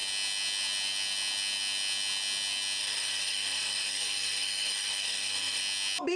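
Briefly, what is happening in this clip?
Tattoo machine buzzing steadily while inking outline work into the skin of a forearm.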